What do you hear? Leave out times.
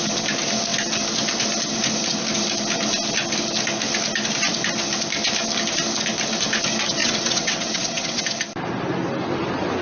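ProForm treadmill running, a steady motor hum under fast, dense ticking as two corgis trot on the belt.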